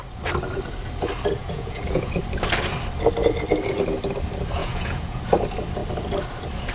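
Honey liqueur (honey, spices and strong spirit) pouring from a stainless steel pot into a glass jar, with a few small knocks and clinks.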